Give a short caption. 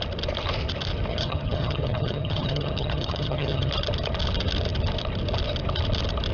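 Felt carbon 29er mountain bike ridden fast along a trail: frequent rattles and knocks from the bike over bumps, over a steady low rumble of wind and tyre noise.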